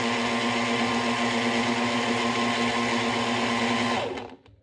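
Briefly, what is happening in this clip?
Small personal blender running steadily at one pitch, blending a spinach and watermelon smoothie.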